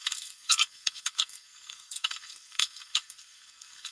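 Light, irregular metallic clicks and ticks of bicycle spokes being threaded into a wheel: the spokes tap against one another, the hub flange and the rim as they are fitted. The clicks are loudest near the start.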